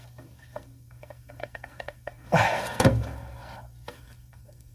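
Locking pliers clamped on a seized hydraulic line nut being strained against: small clicks and knocks of the tool on the metal fitting, with two short grunts of effort about two and a half and three seconds in. The nut does not give.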